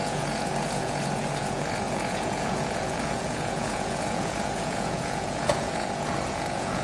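Shrink wrapping machinery running with a steady mechanical hum, and one sharp click about five and a half seconds in.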